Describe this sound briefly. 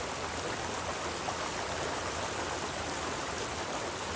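Mountain stream running: a steady, even rush of flowing water with no breaks.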